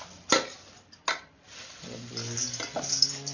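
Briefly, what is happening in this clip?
A steel spoon clinks and scrapes against stainless steel bowls as dry chivda (flattened-rice snack mix) is scooped and poured, with sharp knocks now and then.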